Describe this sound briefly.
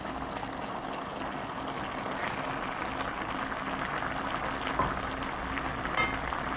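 Chicken, onions and bell peppers in teriyaki sauce sizzling steadily in a frying pan.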